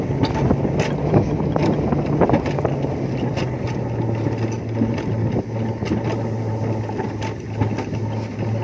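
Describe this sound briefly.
Alpine coaster sled running down its steel tube rails: a steady rumble of the wheels on the track with scattered clicks.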